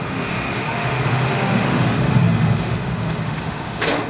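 Road traffic rumbling steadily, swelling a little past halfway as a vehicle passes and then easing, with a faint high steady whine in the first half. Near the end there are two sharp clicks as tools are put down.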